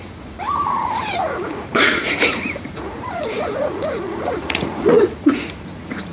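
Kitten crying while it eats: one long call that rises and falls about half a second in, then a string of short wavering cries, with a few sharp clicks.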